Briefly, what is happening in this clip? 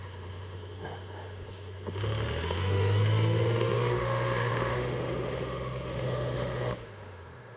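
Tractor engine working under load.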